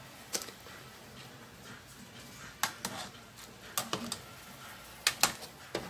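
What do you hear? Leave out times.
Metal ladle clinking against the side of a large aluminium stockpot while stirring pork leg in boiling broth: about a dozen sharp, irregularly spaced clinks, several close together in pairs.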